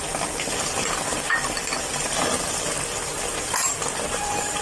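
Ground beef in tomato sauce simmering in a pan with a steady low sizzle. A few light clicks and scrapes come as mixed vegetables are tipped in from a bowl, the sharpest about one and a half seconds in and just before four seconds.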